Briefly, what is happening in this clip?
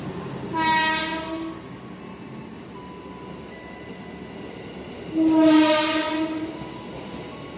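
Passenger coaches of a departing express train rolling past with a steady rumble and faint wheel squeal.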